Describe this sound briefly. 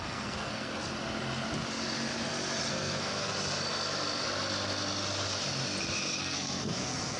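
A motor engine's steady hum that slowly grows louder.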